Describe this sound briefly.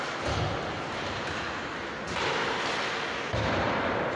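A steady rushing noise with about seven dull thumps at irregular intervals.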